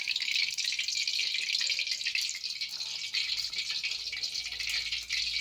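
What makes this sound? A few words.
frying food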